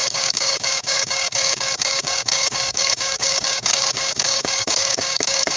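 Dot-matrix impact printer printing line by line on tractor-feed paper: a dense, rasping buzz from the print head, broken by short regular pauses, about four a second, as the paper advances a line.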